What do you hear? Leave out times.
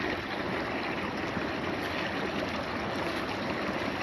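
Glacial meltwater stream rushing over a rocky bed, a steady rush of water, with a few faint clicks.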